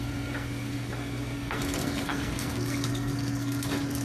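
Food sizzling in frying pans over lit burners of a commercial gas range, with a steady low machinery hum underneath; the crackling grows denser about two seconds in.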